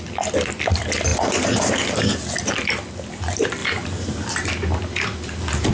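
Pit bull licking and mouthing at a piece of dog jelly close to the microphone: irregular small wet clicks and smacks, without chewing it up.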